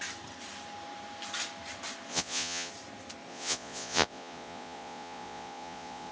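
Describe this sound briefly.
Steady mechanical hum with a faint high steady whistle. Over it come a scatter of sharp clicks and knocks from handling as the camera is moved under the car.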